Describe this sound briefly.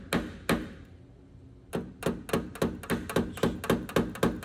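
A mallet tapping a knockdown punch against the aluminum liftgate of a 2021 Silverado.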